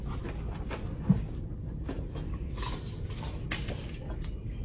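A few scattered light clicks from dogs' claws on concrete over a low, steady background rumble.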